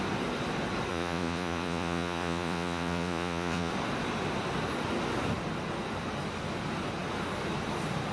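Scania K410EB6 coach's straight-six diesel engine idling steadily, a low hum under a wash of noise in the covered coach station.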